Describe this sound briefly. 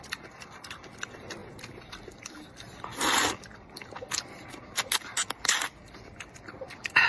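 Close-up eating sounds of rice noodles being slurped and chewed: wet clicks and lip smacks throughout.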